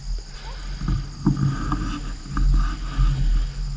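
Wind and movement rumble on a GoPro's microphone while moving along a trail, with a few sharp clicks about one and a half to two seconds in. A steady high insect drone runs underneath.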